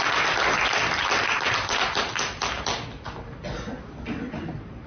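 Applause, hands clapping, dense at first, then thinning to a few scattered claps and dying away about three seconds in.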